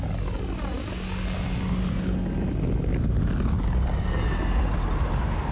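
Airbus A320 airliner flying low past with its engines damaged by a bird strike: a steady jet rumble with whining tones that sweep down and back up about a second in as it passes.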